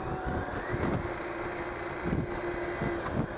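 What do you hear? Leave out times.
Yamaha DragStar Classic's V-twin engine running as the motorcycle is ridden, with a low, uneven pulsing beat.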